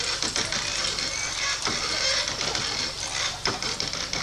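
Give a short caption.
Rope-and-pulley well gear creaking and clicking irregularly as a leather well bucket is hauled up, with a faint squeak, over a steady hiss.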